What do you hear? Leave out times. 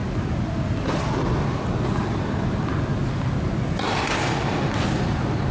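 Tennis ball impacts on an indoor hard court, echoing in the hall over a steady low hum. There are three impacts.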